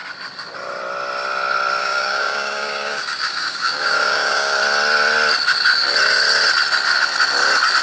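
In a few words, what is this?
motorized bicycle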